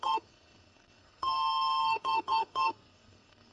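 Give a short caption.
Computer BIOS beeps in a PC-speaker style.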